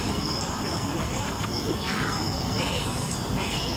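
Insects chirping in a steady high-pitched trill.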